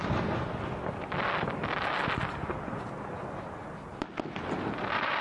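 Aerial firework shells bursting in a display: a sharp bang right at the start, another about two and a half seconds in, and two close together about four seconds in, with crackling noise between the bangs.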